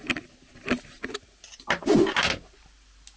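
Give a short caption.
Handling noise as a small plastic tripod is unpacked: a run of light clicks and packaging rustles.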